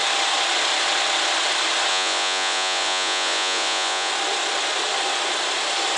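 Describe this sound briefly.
JR Shikoku 2000 series diesel railcar train running past the platform.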